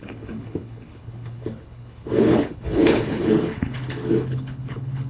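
Hands shifting and seating a glass globe and plastic gasket on a metal gumball machine base: a few light clicks, then scraping and rubbing for about a second and a half starting about two seconds in, followed by smaller handling noises.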